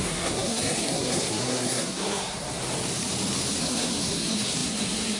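High-pressure water jets from a D&S i5000 touchless car wash pounding on a car's roof and windows, heard from inside the cabin as a steady hiss and drumming over a low machine hum.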